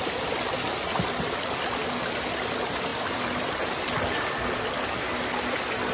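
Shallow woodland stream running and rippling over stones in a steady, even rush of water.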